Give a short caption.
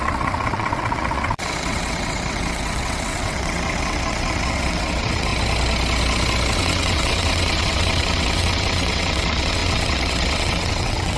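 Scania G450 truck's 13-litre inline-six diesel idling steadily, heard close to the engine, with a faint wavering whine over it for the first two-thirds.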